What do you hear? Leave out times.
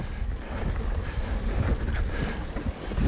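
Wind buffeting the microphone in irregular gusts and thumps over a steady rushing noise.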